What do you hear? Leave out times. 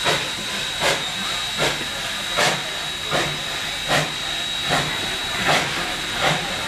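Small steam locomotive pulling a passenger coach.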